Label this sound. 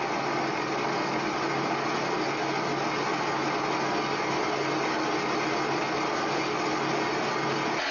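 lathe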